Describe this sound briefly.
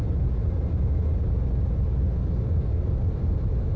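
Steady low rumble of an Embraer regional jet's engines and wheels, heard inside the cabin as the airliner rolls along the ground.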